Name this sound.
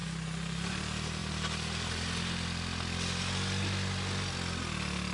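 small engine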